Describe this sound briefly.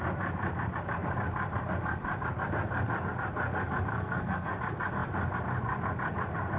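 Outboard motor of a small fibreglass boat running steadily under way, a fast even drone with no change in speed.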